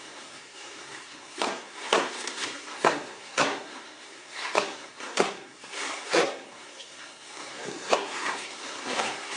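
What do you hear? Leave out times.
Clear plastic stretch wrap being pulled and torn off a machine by hand: irregular crinkling rustles and sharp rips, a few of them louder than the rest.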